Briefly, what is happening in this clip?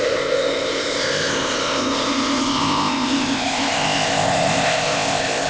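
V-8 engine of a modified pulling tractor at high revs under full load, dragging a weight-transfer sled.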